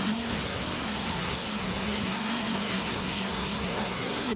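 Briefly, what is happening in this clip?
Small rocky mountain stream running over a low cascade between boulders: a steady, even rush of water.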